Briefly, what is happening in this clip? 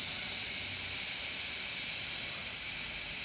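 Steady high-pitched hiss of pressurised gas escaping from a car's CNG (natural-gas) cylinder while the oil that has built up inside it is drained out.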